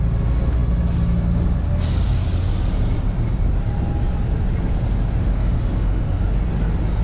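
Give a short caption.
Open-air trolley bus driving through city streets: the steady low rumble of its engine and road noise.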